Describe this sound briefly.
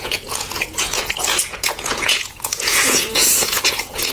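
Crunchy bites and chewing of crisp-coated fried honey chicken drumsticks: a dense run of crackling crunches with a sharper snap of the coating now and then.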